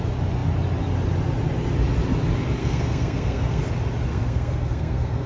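Steady low background hum and rumble over a constant hiss, with one faint click about three and a half seconds in.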